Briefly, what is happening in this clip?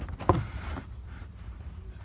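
Cardboard toy-kitchen box being pulled and pried at by hand: irregular rustling, scraping and knocks.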